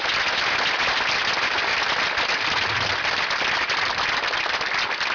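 Audience applauding: dense, loud clapping from a large crowd.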